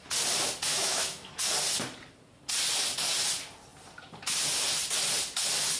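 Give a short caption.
Compressed-air spray gun hissing as paint is sprayed, in bursts that start and stop sharply as the trigger is pulled and let go: a run of short bursts.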